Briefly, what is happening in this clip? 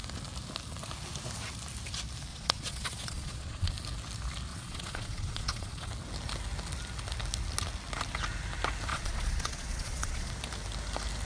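Small wood fire crackling, with scattered sharp pops, as whole fish roast on sticks over the embers.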